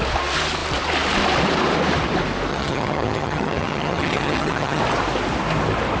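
Sea swell surging and foaming through a narrow rock channel around a sea kayak, with splashes against the hull and paddle and wind on the microphone. The wash swells loudest about a second or two in, then settles.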